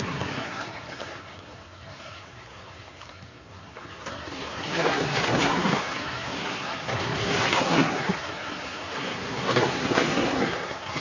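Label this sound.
aquarium bubbling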